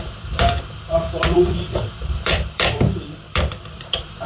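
A metal fork tapping against the rim of a plastic tub and a metal pot, knocking sticky green okra off into the soup. The taps are sharp and come at irregular intervals, about six or seven of them.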